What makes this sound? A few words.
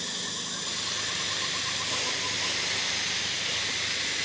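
ambient noise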